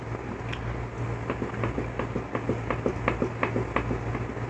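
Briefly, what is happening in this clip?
Steady low hum of a room appliance.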